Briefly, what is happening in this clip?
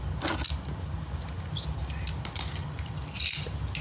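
Two plastic Beyblade spinning tops clashing in a plastic Beystadium.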